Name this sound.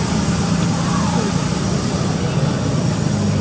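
engine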